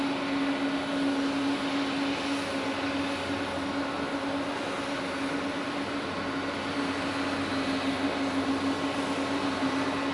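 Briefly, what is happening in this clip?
Jet airliner engines running at a steady level, a constant low hum over an even rushing noise that holds without rising or falling.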